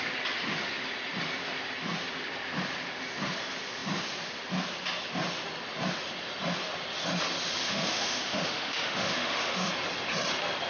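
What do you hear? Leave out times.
Finnish Hr1 'Ukko-Pekka' steam locomotive No. 1009 working.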